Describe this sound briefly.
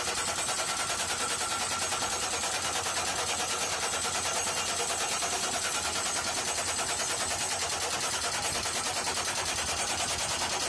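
Crash-barrier post-driving machine's hammer pounding a steel guardrail post into the ground: a loud, rapid, unbroken volley of metal-on-metal blows.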